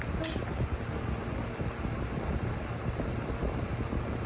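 Steady low rumbling background noise, like a fan or air conditioner, with two sharp clinks of a metal fork against a plate near the start.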